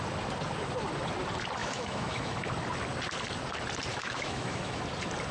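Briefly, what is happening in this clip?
A hooked tilapia splashing and thrashing at the water's surface as it is reeled in.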